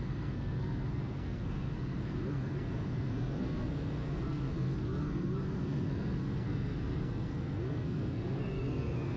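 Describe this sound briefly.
Yamaha MT-09 SP's inline three-cylinder engine, heard on board while riding.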